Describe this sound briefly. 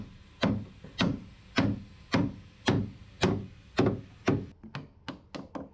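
Carpentry on a wooden bench: first a fast run of rubbing strokes.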